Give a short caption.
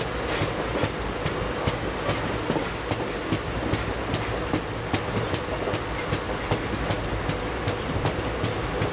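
Passenger train running at speed, wheels clicking over rail joints with a steady rumble.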